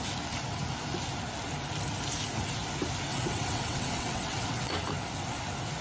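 Onions sautéing in hot oil in a frying pan, a steady sizzle over a low steady hum, with one sharp click or knock about four and a half seconds in.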